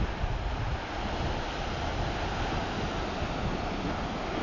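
Small waves breaking and washing up onto a sandy beach, with wind buffeting the microphone.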